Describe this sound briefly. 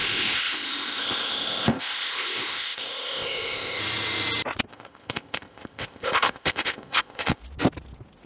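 Cordless drill driving screws through the cabinet corner into a wooden leg.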